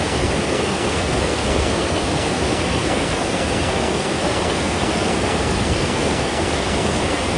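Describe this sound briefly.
Mountain waterfall and its side cascades pouring down steep rock slabs into a rocky stream: a steady, unbroken rush of falling water.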